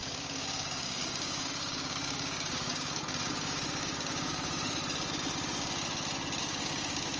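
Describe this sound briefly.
A 1976 Rover Prince 19 rotary lawn mower's small petrol engine running steadily, just started cold after a long period of storage.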